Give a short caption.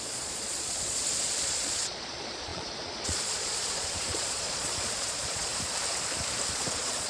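Shallow woodland stream running over mossy stones, a steady rushing and gurgling of water.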